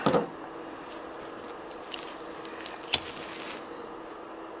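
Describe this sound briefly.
Pocket knife and needle handled on a wooden workbench.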